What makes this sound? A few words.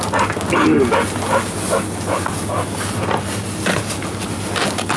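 dog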